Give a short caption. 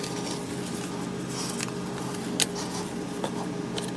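Pokémon trading cards being slid and flipped through in the hands: scattered short papery swishes and light clicks of card against card, over a steady low hum.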